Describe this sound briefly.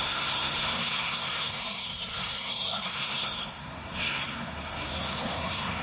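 Rhaetian Railway train hauled by a Ge 4/4 III electric locomotive passing on a curve, its steel wheels squealing with several high, steady tones over the rolling rail noise.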